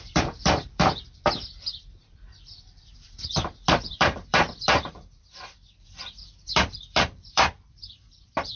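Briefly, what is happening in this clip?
Hammer driving nails into old wooden planks: five bursts of quick, sharp strikes with pauses between.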